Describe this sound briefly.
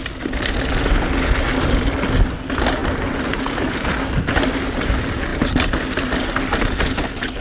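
Mountain bike riding fast down a dirt bike-park trail: wind rushing over the microphone, tyres rolling on dirt and the bike rattling and knocking over bumps.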